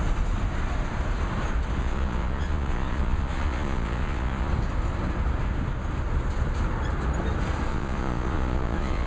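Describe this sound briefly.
Freight cars of a slow-moving train rolling past: a steady low rumble of steel wheels on rail with clickety-clack at the rail joints. A few sharp clanks stand out.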